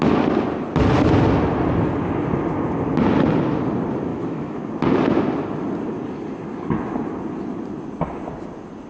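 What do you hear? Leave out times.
Aerial fireworks shells bursting.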